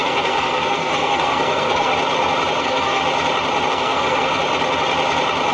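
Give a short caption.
Model-railway DCC sound of a Class 52 'Western' diesel-hydraulic: its twin Maybach engines reproduced by a LokSound 5 decoder with an SWD sound file through an EM2 speaker.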